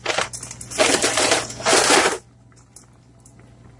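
Dry bihon cornstarch noodle sticks crunching and crackling in three rough bursts as the brittle block is handled into the pan. The crunching stops about two and a half seconds in.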